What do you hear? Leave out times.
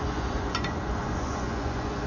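Hot air rework station blowing a steady rush of hot air onto the board, melting the leaded solder under the BIOS chip so it can be lifted off.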